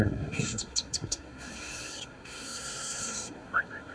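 Eight-day-old cockatiel chick begging while being spoon-fed: raspy, hissing begging calls with a few thin high squeaks about a second in. Near the end there is a quick run of short rising chirps. A brief low sound comes at the very start.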